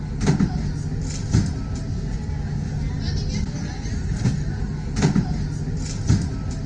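Airport terminal ambience: a steady low hum with faint background voices, broken by a few sharp knocks.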